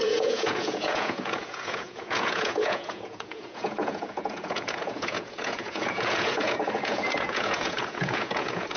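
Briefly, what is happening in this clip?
Dense, irregular crackling and rustling, with a few short bird calls in the background.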